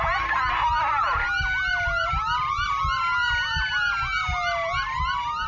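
Police siren: a slow rising-and-falling wail overlapped with a fast yelp.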